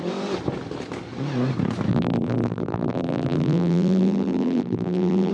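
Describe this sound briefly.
Lancia Delta HF Integrale Group A rally car's turbocharged four-cylinder engine revving hard, its pitch climbing and dropping again and again through the gears.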